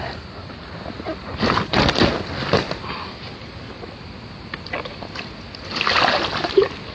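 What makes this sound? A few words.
water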